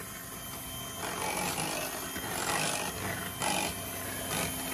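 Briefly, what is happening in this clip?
Electric hand mixer running steadily, its twin beaters churning a runny cake batter of eggs, sugar, oil and yogurt in a bowl.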